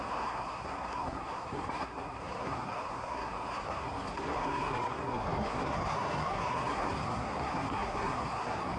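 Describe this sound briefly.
Steady wash of water along a sailing yacht's hull and wind on the microphone as the boat sails along, with a few faint brief clicks and thin high whines.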